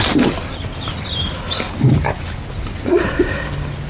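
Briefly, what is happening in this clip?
Small dogs panting and sniffing close by, with a few short, louder sounds scattered through.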